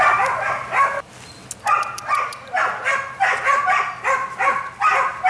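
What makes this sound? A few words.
puppy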